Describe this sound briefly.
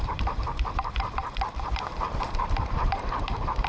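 A dog running hard, heard close up from a camera on its back.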